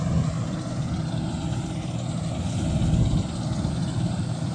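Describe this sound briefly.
Kartar 4000 combine harvester running steadily as it harvests soybeans, its engine and threshing machinery a continuous low hum.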